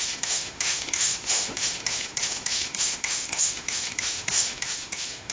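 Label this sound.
spray bottle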